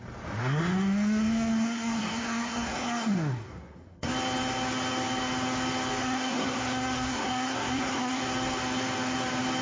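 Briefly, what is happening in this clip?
Countertop blender blending a green smoothie of leafy greens and fruit.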